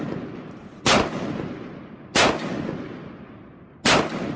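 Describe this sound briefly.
Semi-automatic AR-15 rifle with an Osprey 416 external-piston conversion kit firing 5.56.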